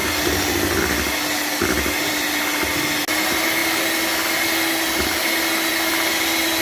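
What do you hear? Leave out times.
Electric hand mixer running steadily with its twin beaters in a steel bowl, whipping cream, condensed milk and strawberry purée, with frequent short knocks.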